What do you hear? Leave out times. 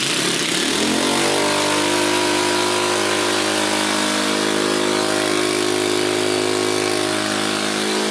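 Small turbocharged dirt bike engine in a Power Wheels Barbie Mustang, revving up and held at high, steady revs while the rear tyres spin in place on concrete in a burnout.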